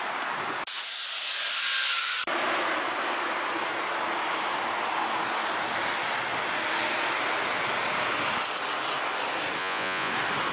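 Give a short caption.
Steady rush of wind over the microphone while cycling along an asphalt bike path.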